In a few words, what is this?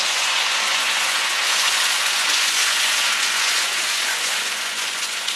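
sizzling batter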